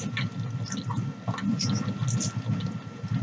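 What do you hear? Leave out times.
Wet, squishy chewing of cheesy noodles close to the microphone, with short sharp clicks of a fork against the bowl as more noodles are twirled up.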